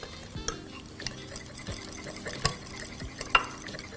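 Small wire whisk stirring a thick, hot gelatin mixture in a glass bowl, with scattered clinks and taps against the glass, two of them louder in the second half. This is the mixing between microwave heatings so the gelatin hydrates fully.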